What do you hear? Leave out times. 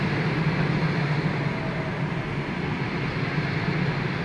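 CHS6 electric locomotive drawing a passenger train into the station.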